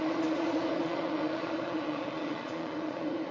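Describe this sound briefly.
Airbus A330 turbofan engines running at low power as the airliner taxis: a steady rushing sound with one constant held tone.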